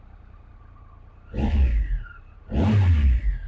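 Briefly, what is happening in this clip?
Triumph Explorer XRT's 1215 cc three-cylinder engine idling.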